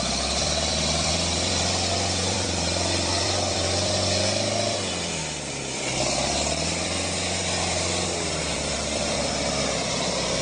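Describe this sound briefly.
Off-road vehicle's engine running at held revs, dropping and picking up again a few times.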